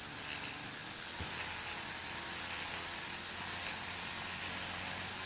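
String trimmer (weed whip) running flat out with its spinning line held against a painted wooden board, sanding the wood: a loud, steady, high-pitched whir.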